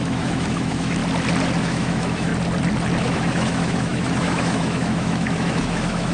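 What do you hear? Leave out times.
Boat motor running at a steady low hum, with water noise around the hull.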